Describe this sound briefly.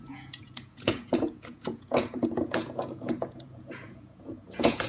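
Irregular small plastic clicks and taps as fingers work wire connectors loose from a MIP robot's circuit board and handle its plastic shell.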